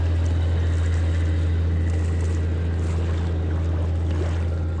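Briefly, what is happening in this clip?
Low, steady drone of a fishing boat's diesel engine running close by, over water noise.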